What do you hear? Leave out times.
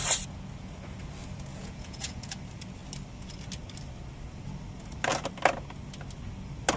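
Aerosol can of foaming engine cleaner sprayed through its straw into the spark plug holes, to loosen carbon deposits inside the cylinders.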